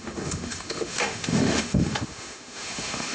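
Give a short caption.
Hotel room door being unlocked and opened: scattered clicks and knocks from the lock and handle.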